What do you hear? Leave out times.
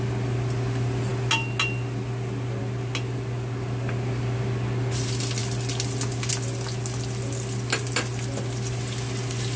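Garlic and onion sizzling in hot oil in a pot, stirred with a wooden spatula that knocks against the pot now and then, over the steady hum of a kitchen fan.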